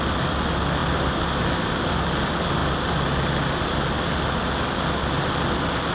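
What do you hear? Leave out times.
A multirotor drone's electric motors and propellers humming steadily, with a constant rush of air, heard from a camera riding on the drone.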